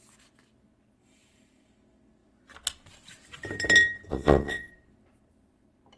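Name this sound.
glass clink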